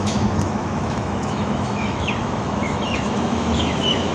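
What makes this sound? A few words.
bird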